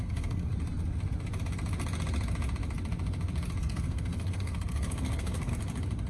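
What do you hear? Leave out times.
Cabin noise of an Airbus A380 during takeoff and initial climb: a loud, steady deep rumble of its four Engine Alliance GP7200 turbofans at takeoff power, with a few brief louder rushes of noise.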